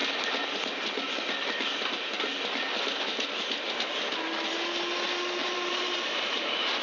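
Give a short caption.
Passenger train hauled by LMS Black Five steam locomotive 45428, running along and heard from an open carriage window: a steady rush of wheels on rail and wind, with clickety-clack over the rail joints.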